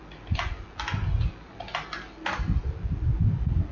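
Keystrokes on a computer keyboard: a few separate clicks spread over the first three seconds, with soft low thuds beneath them, as a line of code is typed.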